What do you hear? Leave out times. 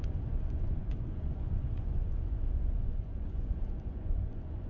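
Steady road noise inside a moving car: tyres running on a slushy, snow-covered road with the engine's low hum, and a few light ticks.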